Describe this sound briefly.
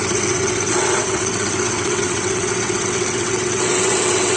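Diesel fuel injection pump test bench running, driving an inline injection pump with a steady mechanical hum and whine.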